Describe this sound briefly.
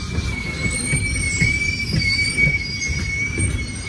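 Loaded coal hopper cars rolling past at close range down a steep grade: a steady rumble of steel wheels on rail, with wheel squeal.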